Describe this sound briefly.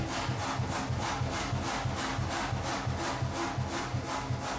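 Beche self-contained pneumatic power hammer running.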